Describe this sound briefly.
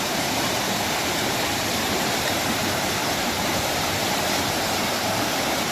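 Fast-flowing river rapids rushing over rocks, high and muddy with whitewater: a steady, unbroken rush of water.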